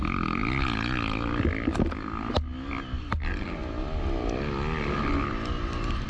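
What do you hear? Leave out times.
A 250 cc four-stroke motocross bike's engine, heard from on board, revving up and falling back again and again as it is ridden round a dirt track, under steady wind noise on the microphone.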